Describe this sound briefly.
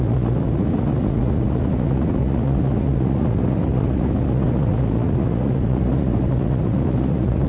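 Boeing 737-500's CFM56-3 jet engines and the airflow past the fuselage, heard inside the passenger cabin during the climb after take-off. It is a loud, steady low rumble with a constant hum under it.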